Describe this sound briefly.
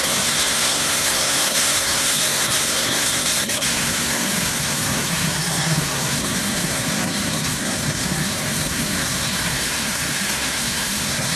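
A seed and cereal cleaner-grader running steadily: a constant machine hum under a strong steady hiss, with a few faint ticks now and then.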